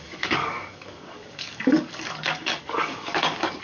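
A person drinking: several separate gulps and swallows with liquid sounds and small clicks of the drinking vessel in between.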